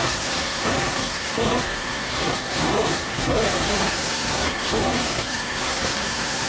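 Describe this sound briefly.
Wind rushing over the onboard camera of a Bixler foam RC plane in flight, with the steady whine of its electric motor and propeller.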